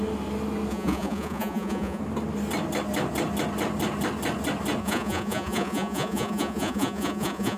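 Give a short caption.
Excavator-mounted SSI S81 hydraulic breaker hammering rock in a rapid, even rhythm over the steady running of the excavator's diesel engine.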